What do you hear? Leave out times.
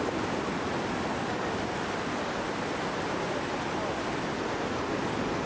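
Shallow, fast-flowing muddy river water rushing steadily over a flooded crossing, a loud, even rush of moving water.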